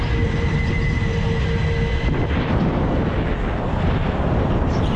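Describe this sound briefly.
Go-kart running at speed, heard from the driver's seat: its motor's whine rises and falls in pitch as the kart speeds up and slows, over a steady rushing noise.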